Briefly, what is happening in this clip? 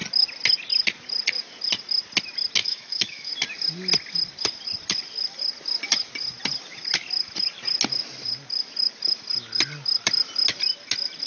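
Crickets chirping in a steady, high pulsing trill.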